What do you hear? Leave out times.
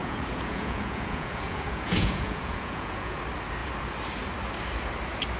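Steady outdoor background noise.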